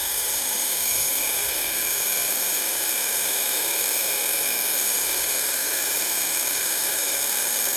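Hand-held blow dryer running steadily, a constant rush of air over a motor hum, blowing hot air to soften a vinyl phone skin so it will lie down over the curved edges.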